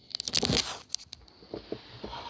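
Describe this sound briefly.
Hands moving plastic packaging: rustling and scraping.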